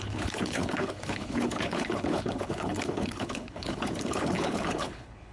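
Nissan 240SX engine wiring harness being pulled out of the engine bay: a dense run of plastic clicks, rattles and scraping as connectors and loom drag past the engine. It stops about four and a half seconds in.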